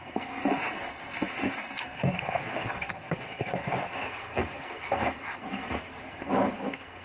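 Scattered light clicks and knocks of plastic squeeze bottles and tableware being handled on a table, the sharpest knock about two seconds in.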